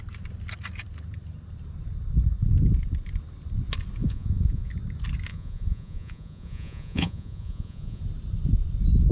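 Scattered clicks and knocks of handling as a bass is hung on a hand-held fish scale, with louder thumps about two and a half seconds in and near the end. A steady low rumble runs underneath.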